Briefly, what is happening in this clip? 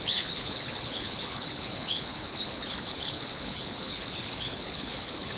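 A chorus of crickets and other insects trilling steadily at a high pitch.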